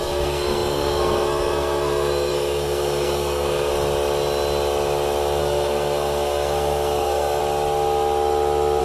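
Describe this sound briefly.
Cordless tyre inflator pumps running steadily while filling a tyre.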